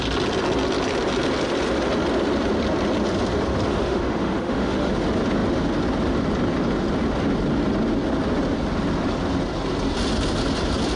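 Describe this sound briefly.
Automatic gas-station car wash machine working over the car, heard from inside the car as a steady, loud mechanical rushing noise.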